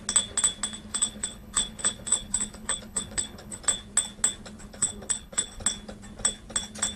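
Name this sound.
cat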